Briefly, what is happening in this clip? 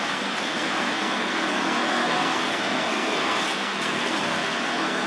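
Steady outdoor background hiss at an even level, with no distinct knocks, splashes or calls standing out.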